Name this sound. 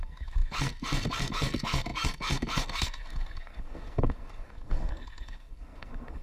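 airsoft gun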